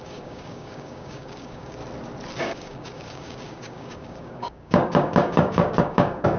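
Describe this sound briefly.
Kitchen knife chopping on a cutting board.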